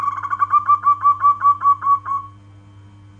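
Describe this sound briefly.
Zebra dove (local perkutut) cooing.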